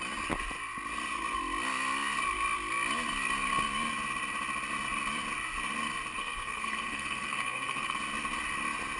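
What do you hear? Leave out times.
Honda CR250 single-cylinder two-stroke dirt bike engine running and revving as it is ridden over dirt trails, recorded on the bike with wind rush.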